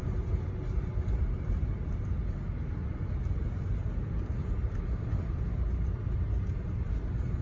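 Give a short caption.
Steady low rumble of a vehicle driving, heard from inside the cabin: engine and tyres on a snow-packed road.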